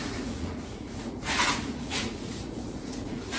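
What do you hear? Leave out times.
A duster wiping marker writing off a whiteboard in several separate rubbing strokes.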